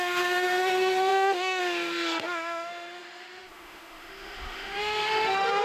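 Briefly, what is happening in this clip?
Race car engine revving hard through a cone slalom.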